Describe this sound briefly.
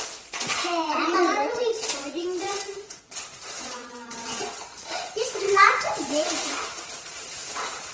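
Young children talking.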